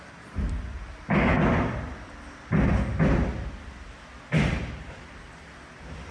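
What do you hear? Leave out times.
About six loud, heavy bangs at irregular intervals, some in quick pairs, each trailing off with an echo through a large, hollow unfinished building.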